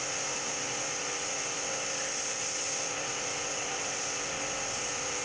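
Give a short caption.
Electric pressure washer running steadily, its motor whining under the hiss of the water jet spraying onto car floor mats.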